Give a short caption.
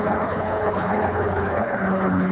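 Mini stock race car engines running at speed on the oval. Several engine notes are held and shift up and down as the cars go by.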